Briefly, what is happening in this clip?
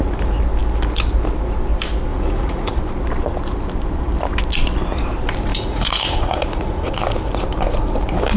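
Close-up eating sounds: crunchy bites and chewing of crispy fried food, with scattered sharp crackles.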